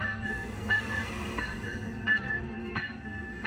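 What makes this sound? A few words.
train bell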